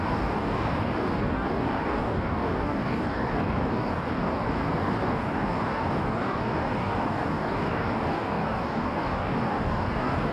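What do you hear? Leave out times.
Steady road noise of a car driving: an even rush of tyre and traffic noise with no change in level.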